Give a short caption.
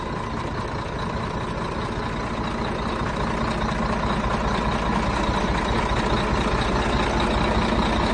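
Sinotruk HOWO 6x4 truck's diesel engine idling steadily.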